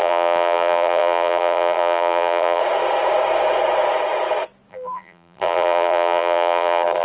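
Two-way radio receiver giving out loud static hiss in two long stretches of about five seconds each. About four and a half seconds in, a short break carries a quick three-note roger beep that rises in pitch.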